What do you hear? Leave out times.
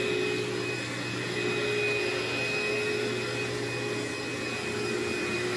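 Upright vacuum cleaner running steadily as it is pushed back and forth over carpet in a dry pre-vacuum, a continuous motor drone with a steady whine.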